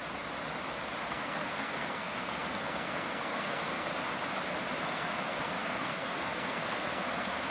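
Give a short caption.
A small stream rushing in a cascade of white water over rocks.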